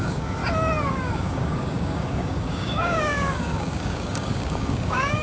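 A cat meowing three times, about two and a half seconds apart: the first two calls slide down in pitch, the last rises and holds near the end.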